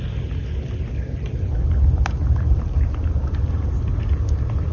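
Low, steady rumble of wind buffeting the microphone, with a few faint clicks.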